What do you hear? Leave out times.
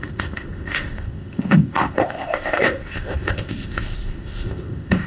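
Plastic clicks and taps of a handheld mini vacuum being put back together by hand, its dust cup, filter and crevice nozzle fitted back on; the vacuum is not running. A few sharp snaps stand out.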